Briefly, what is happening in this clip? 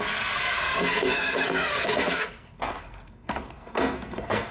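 Small hard objects handled and rattling.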